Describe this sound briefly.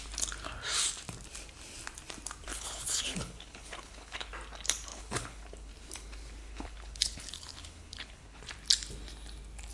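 Close-up eating sounds of Korean fried chicken wings being bitten and chewed: irregular crunching and many small clicks, over a steady low hum.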